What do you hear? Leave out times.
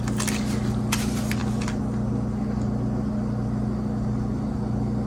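Steady low hum.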